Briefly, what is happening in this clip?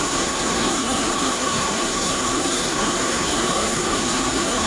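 Large vertical band saw running steadily while its carriage feeds a slab of old acacia wood through the blade: an even mechanical drone with a steady high tone over it.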